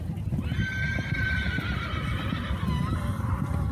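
A horse whinnying: one long, wavering call that begins about half a second in and dips in pitch near the end, over faint hoofbeats on the arena's sand footing.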